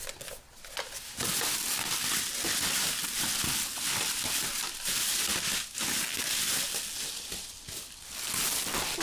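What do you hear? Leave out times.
Paper crinkling and rustling as it is handled, with scattered light clicks and knocks.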